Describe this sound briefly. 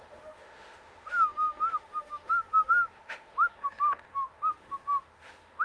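A person whistling a quick run of about twenty short notes, the last few sliding upward.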